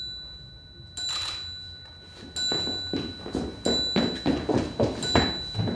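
Bell-like metallic strikes at a steady pace, about one every 1.3 seconds, four in all, each ringing out and fading. From about two and a half seconds in, softer knocks and plucked sounds fall between the strikes.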